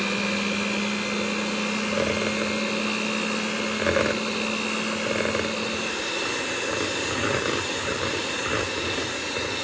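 Hamilton Beach six-speed electric hand mixer running steadily with a motor whine, its beaters whipping egg whites in a plastic bowl toward soft peaks.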